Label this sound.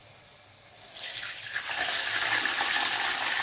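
pouring water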